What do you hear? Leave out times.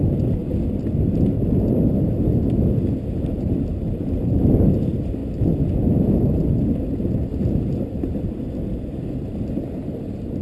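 Steady low rumble and rush of a dog sled's runners gliding over packed snow, picked up by a camera mounted on the sled, swelling now and then over bumps.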